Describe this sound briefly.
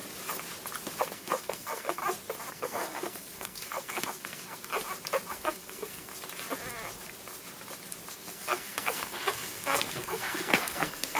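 Week-old poodle puppies nursing: a dense, irregular run of small squeaks, grunts and suckling smacks.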